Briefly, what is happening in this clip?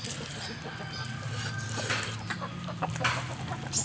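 Chickens clucking throughout.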